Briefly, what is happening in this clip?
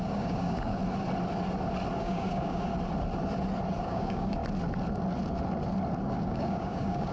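Steady rush of wind on the microphone and tyre rumble as a cross bike rolls along a dirt singletrack, with faint scattered ticks.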